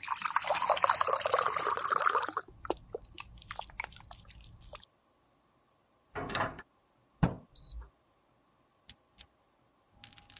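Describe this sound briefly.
A metal spatula scraping and crunching pieces of broken lipstick into a small glass cup, in about a dozen short strokes.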